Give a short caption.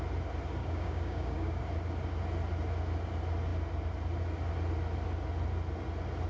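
DF200 diesel-electric locomotive's diesel engine running steadily, heard from inside its driving cab as a loud, even, low hum.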